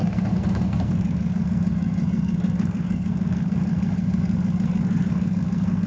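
Burnout pickup truck's drag-racing engine idling, a steady low rumble, as the truck creeps toward the start line.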